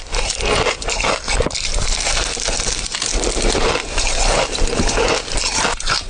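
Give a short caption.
Close-miked biting and chewing of white freezer frost, a dense run of crisp crackling crunches that goes on without a break.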